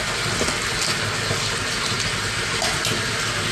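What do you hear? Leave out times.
Running water pouring steadily over a cooked mud crab held in the stream and splashing down below it, with a few sharp clicks as the crab is handled.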